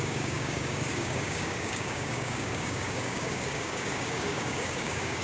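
Heavy rain pouring onto a wet paved road and parked motorcycles: a steady, even hiss of downpour.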